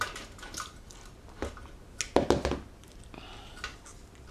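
Small metal clicks and clinks of pliers and the tin-plate parts of a model steam tractor kit being handled, with a louder clatter about halfway through.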